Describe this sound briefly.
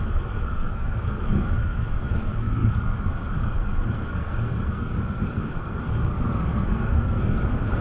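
Small engine running steadily under way, with a constant whine and wind rumbling on the microphone.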